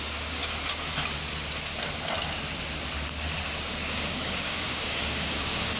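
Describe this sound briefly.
Heavy diesel machinery, a Tata Hitachi excavator and tipper trucks, running with a steady low rumble, with a few sharp knocks and clanks.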